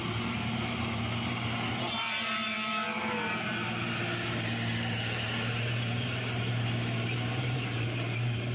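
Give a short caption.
Diesel engines of heavy trucks labouring up a steep grade as they pass in turn, among them a Hino wingbox truck, with a steady low engine drone.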